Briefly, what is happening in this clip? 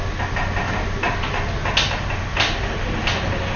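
Background noise on an online call's audio.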